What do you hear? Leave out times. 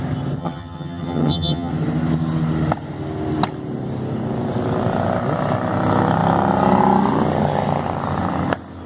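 A procession of motorcycles riding past one after another at low speed, engines running.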